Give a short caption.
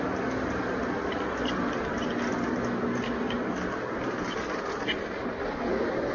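Inside a gondola cable car cabin rolling slowly through the station.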